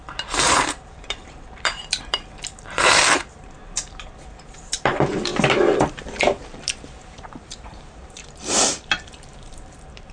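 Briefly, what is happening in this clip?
A spoon and chopsticks click and scrape against bowls while someone eats, with some chewing. There are three short bursts of hiss.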